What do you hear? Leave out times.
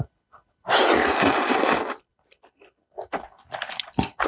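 Close-miked slurping of kalguksu noodles.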